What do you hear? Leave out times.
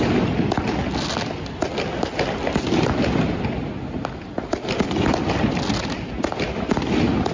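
Aerial fireworks bursting overhead: a dense, continuous run of bangs and crackles.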